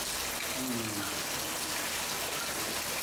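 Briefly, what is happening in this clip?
A steady, even hiss of background noise.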